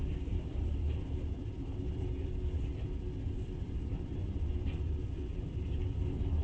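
Steady low rumble of a moving passenger train, heard from inside the carriage as it runs along the rails.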